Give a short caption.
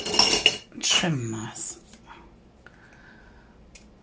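Scissors snipping paper in a string of short, light snips, with paper being handled and rustled on a wooden table.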